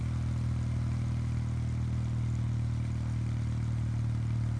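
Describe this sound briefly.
Kawasaki W800 Street's air-cooled 773 cc parallel-twin engine through its stock exhaust, running steadily under way on the road.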